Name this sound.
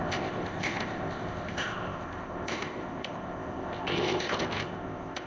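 grease gun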